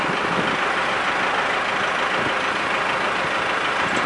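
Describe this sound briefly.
Fire engine running steadily close by, a continuous loud engine noise.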